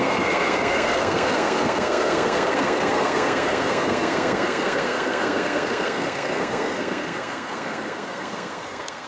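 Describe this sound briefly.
Honda Cross Cub 110's single-cylinder four-stroke engine running under way, with steady wind and road noise and a wavering whine.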